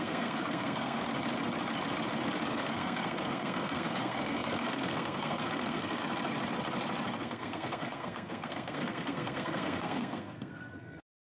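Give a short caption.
Vintage manual sewing machine stitching through fabric.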